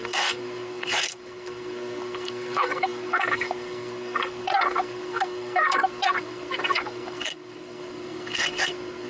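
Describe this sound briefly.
Suit-jacket fabric rustling and scraping in short bursts as it is handled and shifted under an industrial sewing machine, with a few sharp clicks, over a faint steady hum.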